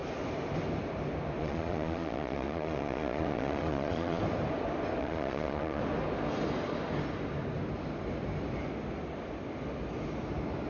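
Passenger train hauled by an Indian Railways WAP-4 electric locomotive rolling past along a station platform: a steady, loud noise of the locomotive and coaches' wheels running on the rails.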